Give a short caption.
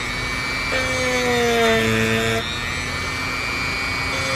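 Dremel rotary tool at its lowest speed with a 120-grit sanding band, sanding curb rash off the lip of a black-painted metal wheel rim.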